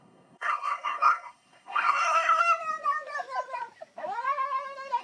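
A calico cat gives three long, drawn-out meows, each rising then falling in pitch, the middle one the longest and loudest. Just before them comes one short high squawk from a blue Indian ringneck parakeet.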